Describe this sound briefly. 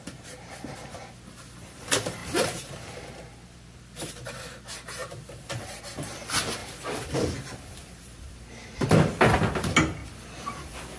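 Scattered clicks and knocks of the dryer's front bulkhead being handled and lifted off the cabinet.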